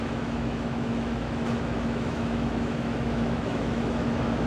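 Steady background hum and hiss of room noise, with one constant low tone running under it.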